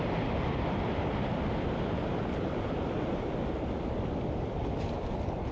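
Steady rush of heavy surf breaking and washing over a pebble beach.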